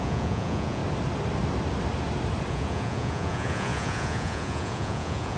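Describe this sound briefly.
Train running onto a steel railway bridge and slowing to a stop, its running noise slowly dying away.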